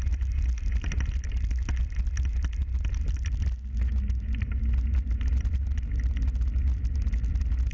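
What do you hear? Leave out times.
Loud, steady low rumble of wind buffeting the microphone of a camera moving fast along a paved path.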